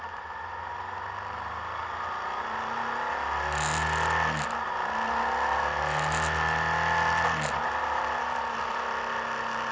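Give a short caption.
Motorcycle engine running under way with wind rush.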